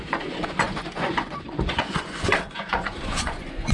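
Irregular knocks, scrapes and rustles of a person climbing down a wooden ladder, with clothing brushing close to the camera microphone; a heavier thump comes near the end.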